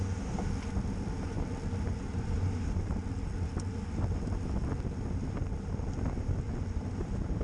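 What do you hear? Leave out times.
Steady low rumble of wind on the microphone with the tyre noise of a road bicycle on the move.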